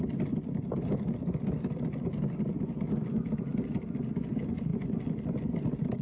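Addi King Size circular knitting machine being hand-cranked continuously: a steady, dense mechanical clatter of the needles working around the ring.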